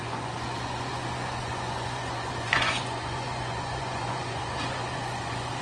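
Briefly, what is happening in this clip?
Steady low hum of electric dog-grooming clippers, broken now and then by short sharp clicks and knocks.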